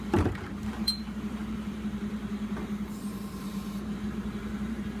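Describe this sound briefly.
Diesel engine of a Crane Carrier low-entry garbage truck running steadily.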